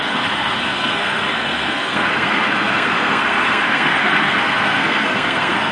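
Jet engines of a taxiing airliner: a steady whooshing hiss that gets louder about two seconds in.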